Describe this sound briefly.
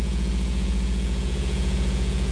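Kawasaki Ninja 300's parallel-twin engine running steadily at idle, warming up.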